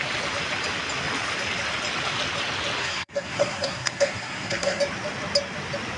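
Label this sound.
animal bell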